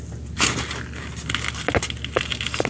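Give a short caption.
Kittens playing and scuffling, with a handful of short, sharp taps and scratches from paws and bodies on cardboard and toys. A low, steady hum runs underneath.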